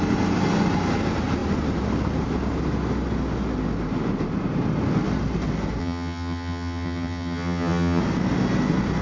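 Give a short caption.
Car engine and road noise heard from inside the cabin while driving.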